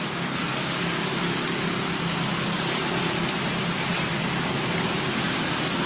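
Steady background hiss with a faint low hum underneath and a few faint clicks.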